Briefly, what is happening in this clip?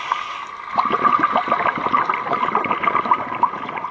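Scuba diver's regulator breathing heard underwater.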